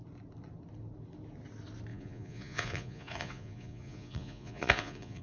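A page of a hardcover book being handled and turned: paper rustling and crinkling, with a few sharp rustles about two and a half seconds in and again near the end.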